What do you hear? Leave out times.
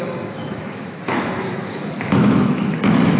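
Basketball bouncing on an indoor court during play, with several unevenly spaced thuds, mixed with short high-pitched squeaks of sneakers on the floor.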